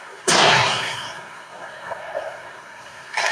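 A single sharp impact from the hockey play on the ice about half a second in, echoing through the rink for about a second before dying away.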